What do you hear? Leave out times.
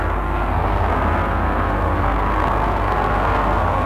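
Steady motorway traffic noise from cars and heavy lorries, including a heavy-haulage tractor unit pulling a low-loader, with a steady low hum underneath.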